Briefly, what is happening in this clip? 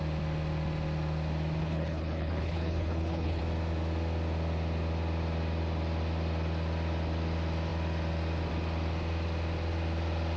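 Isuzu NPR 115 six-wheel truck's diesel engine running steadily under load as the truck reverses slowly into a field through soft sand, heard close from outside the cab.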